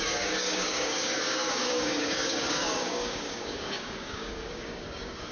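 Super late model stock cars' V8 engines running hard as the pack goes by, loudest over the first few seconds and then fading.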